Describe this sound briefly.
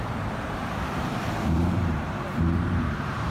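Cars and SUVs driving past at low speed, a steady mix of engine and tyre noise.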